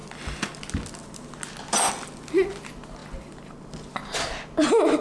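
A child eating a s'more, with soft mouth and cracker sounds and one short, sharp noisy burst about one and a half seconds in. In the last second a pitched voice sound begins, a wavering 'mmm' hum.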